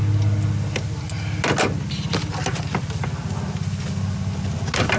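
Pliers working a hose clamp and small hose at a plastic radiator filler neck: scattered sharp clicks, two close together under two seconds in and a louder snap near the end. A steady low hum sits underneath.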